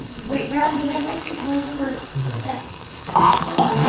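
A faint voice in the background, and about three and a half seconds in a sharp clink as a pot knocks against the rim of a stainless steel thermos, with tea then pouring into it.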